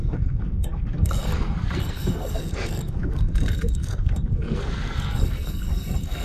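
Water lapping against the hull of a Sea-Doo FishPro personal watercraft, over a steady low rumble of wind.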